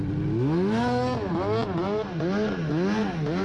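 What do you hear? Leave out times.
Arctic Cat CFR 1000R snowmobile's two-stroke twin running loud through an aftermarket GGB exhaust.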